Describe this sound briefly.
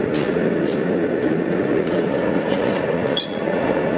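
Gas forge burner running steadily with a loud, even rushing noise.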